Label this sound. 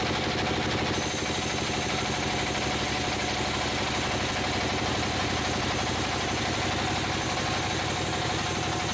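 sawmill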